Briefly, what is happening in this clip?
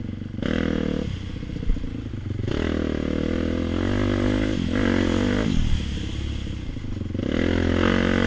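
Dirt bike engine on the move, its pitch rising and falling over and over as the throttle is opened and closed, with brief drops where the rider shuts off between bursts.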